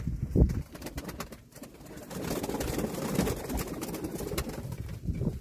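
Domestic tumbler pigeons cooing in the coop, mixed with rustling and clicking handling noise as a pigeon is held and turned over in the hands.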